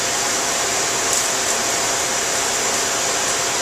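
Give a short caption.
Steady room noise.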